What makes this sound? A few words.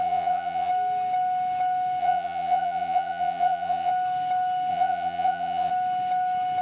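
level crossing bell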